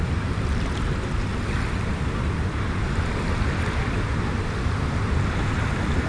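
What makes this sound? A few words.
ambient noise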